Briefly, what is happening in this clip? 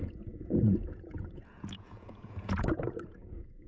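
River water splashing and sloshing irregularly close to the microphone, in uneven surges.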